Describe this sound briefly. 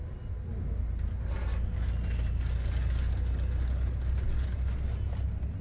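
Volvo AC coach running at road speed, heard from inside the cabin: a steady low drone of engine and road noise.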